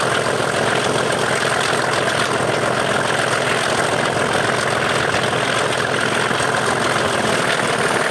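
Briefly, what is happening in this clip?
Class 37 diesel locomotive's English Electric 12CSVT V12 engine working hard under power ("thrash"), heard from the cab droplight with rushing air on the microphone.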